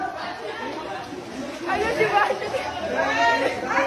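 Several people chattering at once, overlapping voices growing louder about halfway through, in a large roofed pool area.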